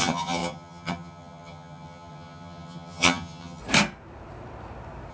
Sound effects > Objects / House appliances
Mailbox Open-Close
A metal mailbox attached to the side of a house, is opened and then closed.
household, postal, house, postbox, home, Mailbox, post, mail